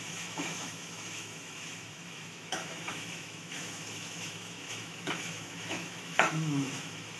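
A steel spatula stirring and scraping dry-fried chicken around a non-stick kadhai, with a steady sizzle from the pan and a few sharper scrapes of the spatula against the pan.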